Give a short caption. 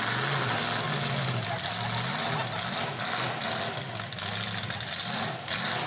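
A lifted S-10 mega truck's engine revs hard as its paddle tires spin in deep mud, the pitch climbing and sagging several times. Mud sprays alongside it. Later the sound turns choppy, with brief drops in level.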